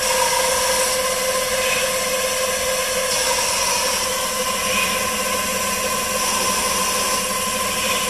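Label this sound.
CNC lathe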